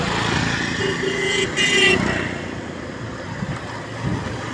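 A CNG auto-rickshaw passing close by with its small engine running, over steady street traffic noise. A brief steady pitched tone sounds about a second in and ends near the two-second mark, the loudest moment.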